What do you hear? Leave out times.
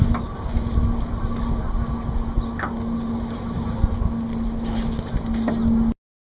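Outdoor boat ambience with wind rumbling on the microphone over a steady low hum, broken by a few short knocks and clicks as a fishing rod and line are handled in a small aluminium boat.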